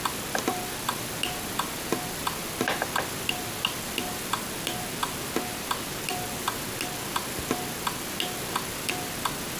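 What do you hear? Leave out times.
Homemade fence energiser made from an automotive flasher relay and ignition coil, ticking steadily as the relay switches the coil on and off, with a few brief rustles of handling.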